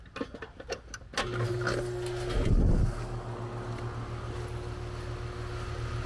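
Air-conditioning condensing unit starting up under power after the disconnect goes back in: a few sharp clicks, then about a second and a half in a steady electrical hum of the compressor and condenser fan motor comes on and holds. About a second later there is a loud low thump.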